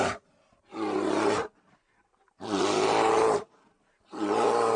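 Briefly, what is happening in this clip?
Grizzly bear roaring over and over.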